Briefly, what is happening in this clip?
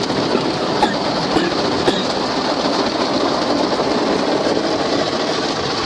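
Ryko Softgloss Maxx soft-touch car wash heard from inside the car: water spray and spinning cloth brushes beating on the body and glass, a dense rain-like noise.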